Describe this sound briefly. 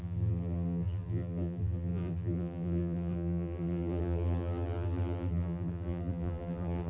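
Motorcycle engine and exhaust running while riding.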